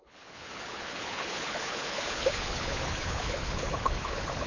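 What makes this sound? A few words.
water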